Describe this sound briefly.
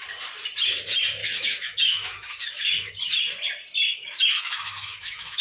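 A flock of budgerigars chattering and squawking without a break, with wing flaps now and then as birds fly between the perches and the seed bowl.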